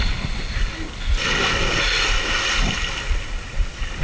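Swimmers splashing in open water: a soft hiss of moving water that swells about one and a half seconds in, over a low rumble.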